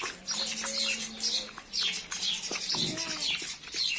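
Small birds chirping over and over in short falling calls, with faint ticks of puppies lapping from a food bowl. A low drawn-out tone runs through the first half, and a few brief low calls come about three seconds in.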